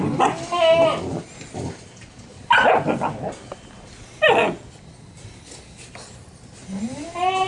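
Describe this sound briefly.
Puppies yelping and whining as they play, in several short bursts of sharp yips and high, arching cries.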